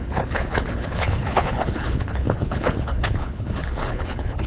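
Canvas being folded and creased by hand over the corner of a wooden stretcher frame: faint rustling with scattered small clicks and scrapes.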